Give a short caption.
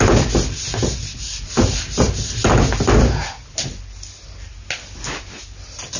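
Cloth wiping a whiteboard in a series of quick rubbing strokes.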